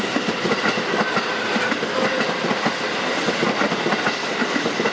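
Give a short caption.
Electric train running along the rails at a station.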